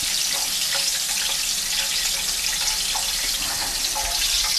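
Hot frying oil sizzling steadily in a skillet on the stove, with light scattered crackles.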